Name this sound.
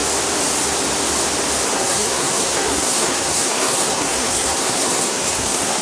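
spray gun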